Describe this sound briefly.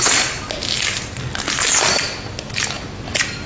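Irregular crunching and crackling: about ten short bursts of uneven length.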